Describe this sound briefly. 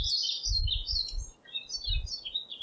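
Small birds chirping and twittering in short, high clusters of notes again and again, with a few dull low thuds among them through the first two-thirds.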